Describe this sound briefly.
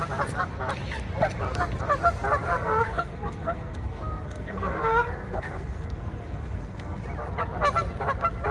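Geese honking: bursts of many short, rapid calls.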